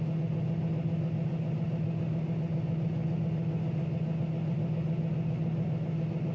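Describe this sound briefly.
Combine harvester running steadily, heard from inside the cab, with an even engine-and-machinery drone while it unloads grain through its auger.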